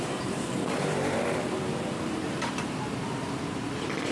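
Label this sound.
motorcycle engine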